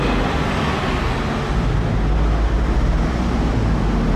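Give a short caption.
Steady low rumble of distant road traffic, with no siren tone.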